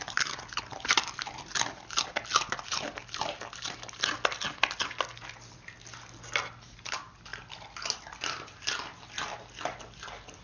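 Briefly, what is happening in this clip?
A dog crunching and chewing dry twisted pasta snacks.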